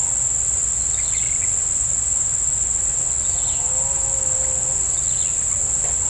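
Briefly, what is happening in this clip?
Steady high-pitched drone of an insect chorus in swampy brush.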